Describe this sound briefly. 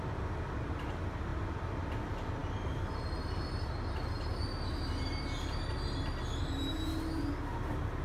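Steady rumble of a moving 1983–1987 Bombardier R62A subway car, heard from inside.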